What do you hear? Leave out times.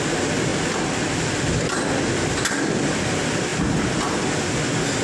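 Squash rally.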